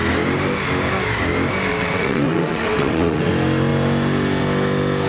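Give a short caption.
Dodge Charger doing a burnout.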